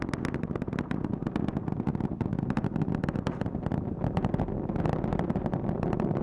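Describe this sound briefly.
The Space Launch System rocket's four RS-25 core-stage engines and two solid rocket boosters firing in ascent, heard from the ground as a steady, crackling rumble.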